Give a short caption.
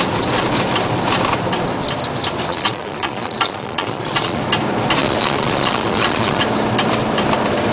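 Isuzu Giga dump truck's diesel engine running steadily as it travels a rough dirt road.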